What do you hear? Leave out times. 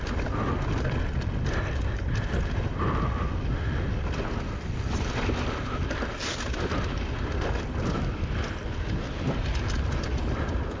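Wind buffeting the action camera's microphone as an electric mountain bike is ridden fast over rough dirt trail, with frequent knocks and rattles of the tyres and frame over bumps.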